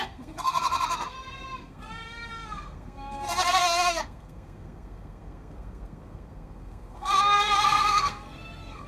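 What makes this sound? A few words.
goat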